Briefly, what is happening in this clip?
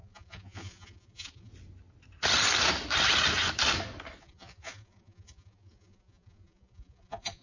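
A tool backing out the Allen-head screws from the Honda ATC90 engine's case cover.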